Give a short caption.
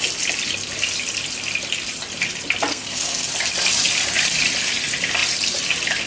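Hot oil sizzling and spattering hard around pumpkin-leaf-wrapped lentil paste parcels shallow-frying in a frying pan: a steady hiss full of small crackles.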